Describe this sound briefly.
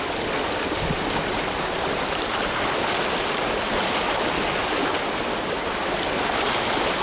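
Wind on the microphone over a steady rush of sea water and waves.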